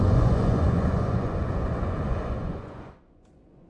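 Ocean surf and wind, a steady rushing noise with a low rumble underneath, that fades and cuts off sharply about three seconds in.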